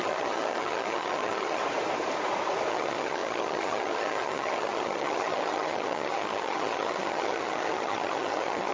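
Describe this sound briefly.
Shallow, clear river flowing over gravel and stones, a steady, unbroken rush of water.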